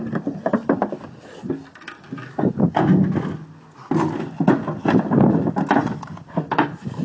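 Rottweiler growling in play while it bites and knocks about an empty 5-gallon plastic water bottle: a string of hollow plastic knocks and crinkles mixed with low growls.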